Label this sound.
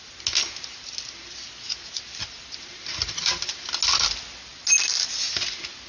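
die-cutting machine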